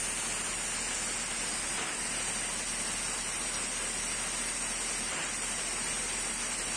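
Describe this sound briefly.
Steady, loud hiss of compressed-air painting equipment in a shipyard, with the portable air compressor and paint-spraying pump running.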